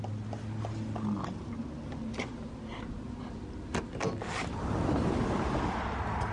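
A glass door being opened: sharp latch clicks about four seconds in, then a steady rush of outdoor noise coming through the opening, over a low hum at the start.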